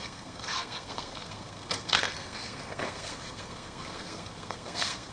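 Pages of a large hardcover art book being handled and turned: several soft paper swishes, the loudest about one and a half seconds in.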